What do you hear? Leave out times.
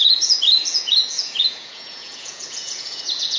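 Birds singing.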